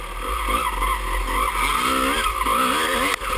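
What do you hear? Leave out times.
Dirt bike engine heard from on board, revving up and down again and again as the throttle is worked and the gears change on a rough trail.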